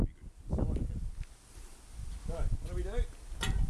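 A man's voice in two short stretches of speech, over a steady low rumble on the microphone from outdoor wind and handling of the camera.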